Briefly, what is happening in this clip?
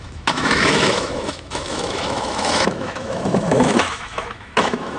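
Skateboards on concrete.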